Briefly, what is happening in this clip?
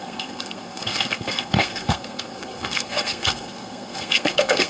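Scattered light clicks and taps of a spoon against a mixing bowl and baking tray as clumps of sticky dough are dropped onto the tray.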